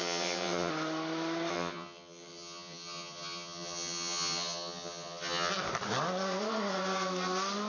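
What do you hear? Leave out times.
Rally car engines at full throttle on a stage, revving up and dropping back through the gear changes, in three separate passes, one of them a Škoda Fabia rally car.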